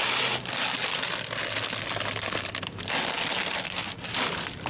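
Plastic food packaging crinkling and rustling in bursts as gloved hands rummage through a cardboard box of discarded groceries, over a faint steady low hum.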